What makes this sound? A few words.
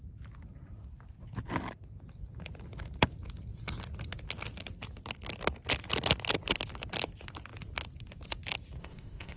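rustling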